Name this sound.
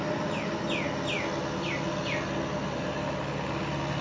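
engine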